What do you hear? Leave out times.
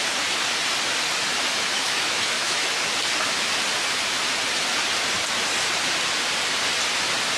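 A steady, even hiss with occasional small ticks.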